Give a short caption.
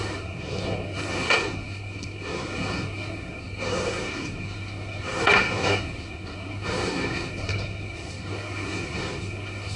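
Soft rubbing and handling noises over a low steady hum.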